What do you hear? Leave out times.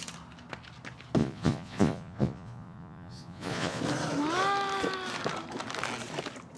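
Cardboard shipping box being torn and pulled open by hand.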